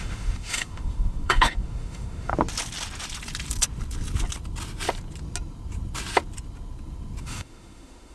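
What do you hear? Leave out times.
A kitchen knife chopping onion and yellow pepper on a wooden cutting board, in sharp irregular knocks, with gusty wind rumbling hard on the microphone.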